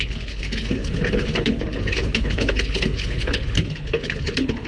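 A fishing boat's engine running steadily under wind, with sea spray hitting the boat and the camera in many sharp, irregular ticks.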